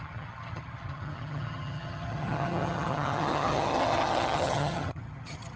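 Land Rover Discovery Sport's 2.2 diesel engine working under load as it crawls up a rocky slope, rising in pitch and growing louder with a broad rushing noise, then dropping in pitch just before it cuts off abruptly about four and a half seconds in. After the cut a quieter engine runs low and steady: the 2011 Range Rover Evoque's 2.0 Si4 petrol.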